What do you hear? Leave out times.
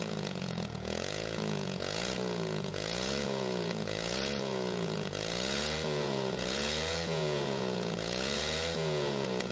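Small mini dirt bike engine revved in quick throttle blips.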